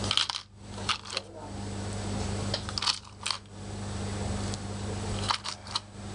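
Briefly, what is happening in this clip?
Small polymer clay charms with metal jump rings clicking and clinking against each other in a palm as they are handled, in several short bursts of clicks over a steady low hum.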